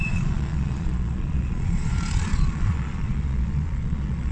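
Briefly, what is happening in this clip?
Steady low rumble of a car driving in town traffic, heard from inside the cabin.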